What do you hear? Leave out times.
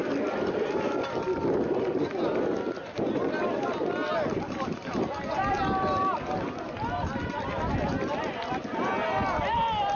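A babble of many overlapping voices as lacrosse players talk and call out to one another at once, with no single clear speaker.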